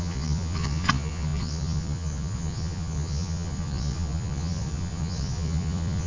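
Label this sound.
road traffic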